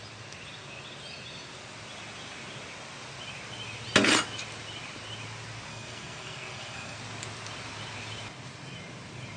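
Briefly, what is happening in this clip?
Outdoor chorus of chirping animals, short pulsed chirps repeating steadily over a low hum, broken by a few sharp knocks of plant pots being handled on a glass-topped table.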